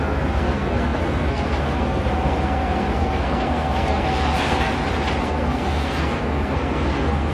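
Steady room noise: a low hum with an even hiss, and faint rustling about halfway through.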